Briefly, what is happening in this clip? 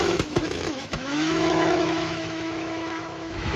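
Turbocharged BMW S50B32 inline-six of a BMW E82 drift car revving hard while drifting, its pitch climbing and falling again and again, with the tyres sliding.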